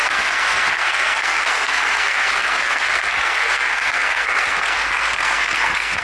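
An audience clapping steadily after a talk, the applause cutting off abruptly near the end.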